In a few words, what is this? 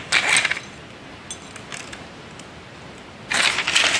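blister pack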